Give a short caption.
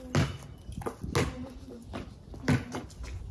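A basketball bouncing on a concrete driveway.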